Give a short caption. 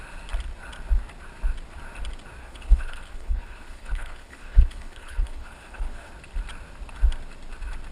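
Mountain bike moving over rocky, gravelly ground.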